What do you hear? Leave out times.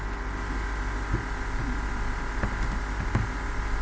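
A few faint, scattered computer keyboard key clicks, spaced irregularly, over a steady electrical hum.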